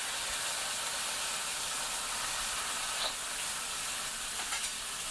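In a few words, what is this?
wok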